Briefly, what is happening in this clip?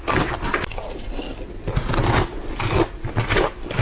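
Close-miked chewing of soft, powdery crushed ice: a rapid, continuous crunching, with a metal spoon scraping and scooping the ice in the silicone bowl.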